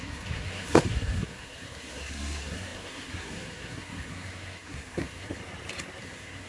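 Cardboard parcel set down on a wooden floor with a knock about half a second in, then hands handling and rubbing the box, with a couple of light taps later on. A low rumble runs underneath.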